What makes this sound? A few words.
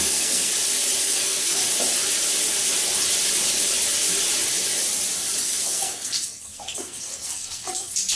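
running water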